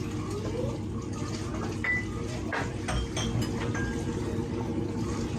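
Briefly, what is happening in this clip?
Dishes and cutlery being handled and set down during clearing up: a few sharp clinks.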